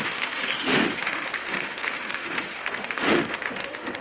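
Audience applauding, a dense patter of clapping, with two louder bursts of sound standing out, about half a second in and near the end.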